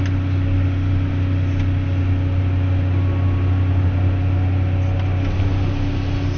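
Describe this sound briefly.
Excavator's diesel engine running steadily at work: an even, loud drone with a strong low hum and a higher steady tone, shifting faintly in pitch a few times.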